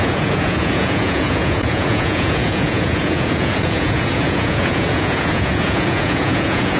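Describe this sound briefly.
Steady roar of a river in flood, muddy water rushing past in a torrent.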